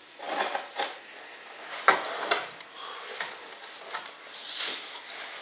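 Irregular hand-sanding and rubbing strokes on a molded RC jet wing, with a sharp knock about two seconds in.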